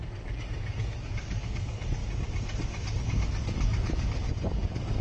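Passenger train running on the track: a steady low rumble with wheel-on-rail clicks and knocks that come thicker and a little louder in the second half.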